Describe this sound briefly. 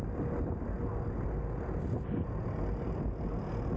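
Tourist riverboat under way: the engine runs steadily with a thin steady hum, under a loud rush of wind and water.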